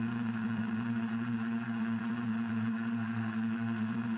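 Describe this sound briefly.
A hexacopter's six electric motors and propellers humming steadily in flight, heard from on board, holding one pitch throughout.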